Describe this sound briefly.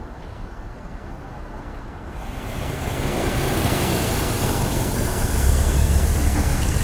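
Road and engine noise heard inside a car cabin.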